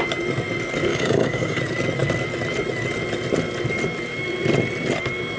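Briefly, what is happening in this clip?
KitchenAid electric hand mixer running at a steady whine, its beaters creaming mashed banana with white and brown sugar in a glass bowl. A few sharp knocks break in.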